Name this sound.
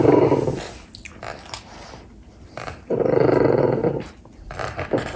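dog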